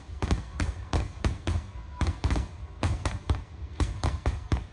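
Aerial fireworks bursting in a dense barrage: sharp bangs about four times a second, their booms running together into a continuous low rumble.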